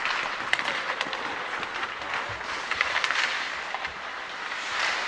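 Ice hockey play in a rink: a steady hiss of skates on the ice with frequent sharp clacks of sticks and puck. The sound cuts off suddenly about five seconds in.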